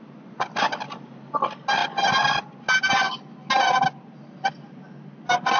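Broken-up, distorted voice audio from a video-conference call with echo on the line: a string of short buzzy, pitched bursts separated by brief gaps.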